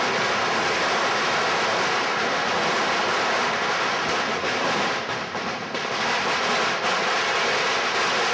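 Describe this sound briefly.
Dense, continuous barrage of firecrackers and fireworks, blurring into a loud, steady roar of noise with little let-up.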